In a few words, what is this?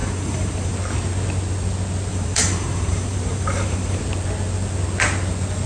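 countertop tapping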